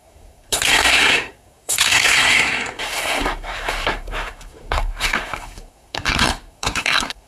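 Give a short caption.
Hard plastic toy pieces being handled: a few light clicks.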